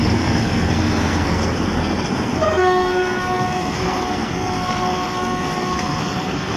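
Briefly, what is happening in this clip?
A diesel locomotive hauling a freight train passes close by.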